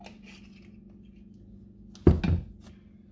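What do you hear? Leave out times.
Kitchenware being handled on a gas stove: the oil bottle set down and the frying pan taken by its handle and shifted on the burner grate.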